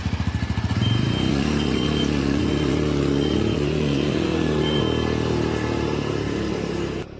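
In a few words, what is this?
quad bike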